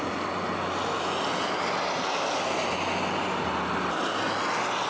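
Steady rushing noise of road traffic, with a low hum underneath, swelling slightly toward the end.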